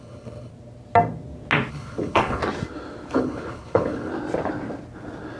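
A pool cue strikes the cue ball with one sharp click about half a second in. Several softer clacks and knocks follow as balls collide, roll on the cloth and the object ball is pocketed.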